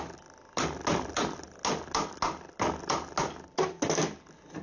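A run of sharp metal-on-metal taps, about three a second, stopping about four seconds in: light hammer blows seating the main bearing caps over a steam engine crankshaft.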